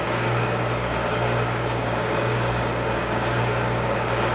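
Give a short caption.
Foley Belsaw Sharp-All knife grinder's motor and wheel running with a steady hum.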